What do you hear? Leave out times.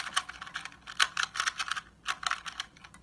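Plastic 2x2 Rubik's cube being turned quickly to scramble it: bursts of fast clicking and rattling layer turns with short pauses between.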